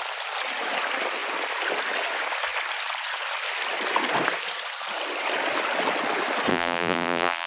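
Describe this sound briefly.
Steady rush of flowing river water.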